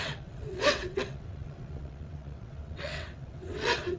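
A person gasping, about five short breathy gasps in four seconds, several with a brief catch of voice; the loudest come right at the start and about a second in.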